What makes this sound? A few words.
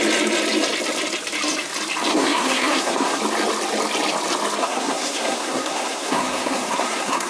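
toilet flush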